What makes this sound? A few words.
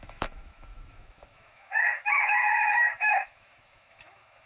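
rooster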